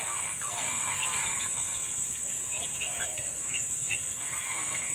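Outdoor ambience of insects making a steady high-pitched drone, with scattered short bird calls over it.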